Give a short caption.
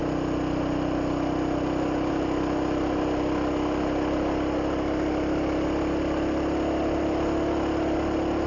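Predator 212 Hemi single-cylinder engine with an aftermarket header, driving a CVT torque converter on a Coleman CT200U mini bike, running at wide-open throttle with a steady high note near its roughly 45 mph top speed.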